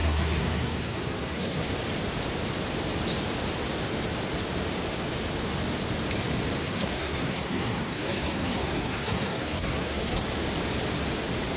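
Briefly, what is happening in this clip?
Small songbirds singing: a busy, irregular run of short, high-pitched chirps and twitters over a faint background hiss.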